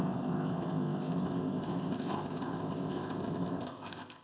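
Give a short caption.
Praxis Petit 1.2 kg mini washing machine agitating a load of clothes.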